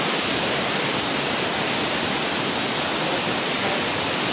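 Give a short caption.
Amicalola Falls, a tall mountain waterfall, cascading over steep rock ledges: a loud, steady rushing hiss of falling white water that holds unchanged throughout.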